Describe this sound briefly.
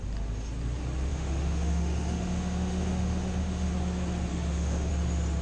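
Willys CJ-2A jeep's four-cylinder engine working under load off-road, revving up and easing off several times as it climbs steep dirt piles.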